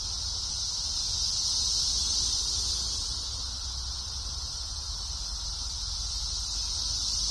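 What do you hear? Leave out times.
Dense chorus of periodical cicadas.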